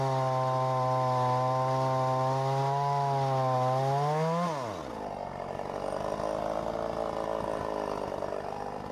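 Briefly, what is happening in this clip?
Vintage Husqvarna 44 two-stroke chainsaw bucking logs at full throttle, its pitch wavering as the chain bites.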